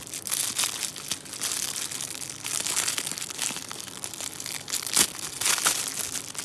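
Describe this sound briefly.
Clear plastic wrap crinkling and crackling in hands as a camera lens filter is unwrapped.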